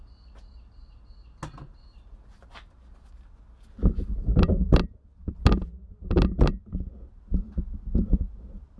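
A run of irregular knocks and clunks, about a dozen, beginning about three and a half seconds in, over a low steady hum.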